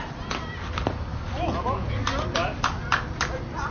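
Hand claps, a few scattered and then a quick run of about three a second, over distant voices calling out.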